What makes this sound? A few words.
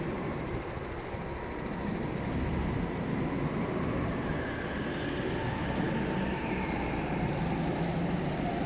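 go-kart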